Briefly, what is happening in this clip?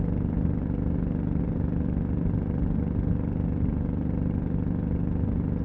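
Honda Shadow 1100's V-twin engine running steadily as the motorcycle is ridden.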